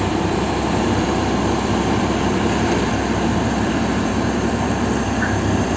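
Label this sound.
excavator engine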